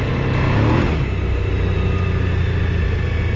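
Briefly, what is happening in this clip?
Large V-twin adventure motorcycle engine pulling along a dirt road.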